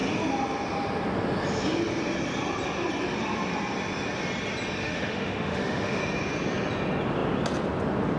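E926 East-i Shinkansen inspection train pulling out and accelerating away, its GTO-VVVF inverter traction motors whining in several tones that shift in pitch over the running noise of the train. A short sharp click sounds near the end.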